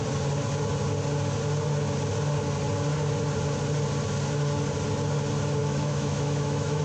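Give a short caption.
Ferrari F1-2000's 3.0-litre V10 Formula One engine running at a steady idle while warming up in the garage.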